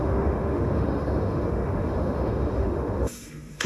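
Steady outdoor background noise, mostly a low rumble with no distinct events, cutting off abruptly a little after three seconds in.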